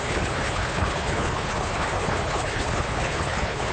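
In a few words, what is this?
floodwater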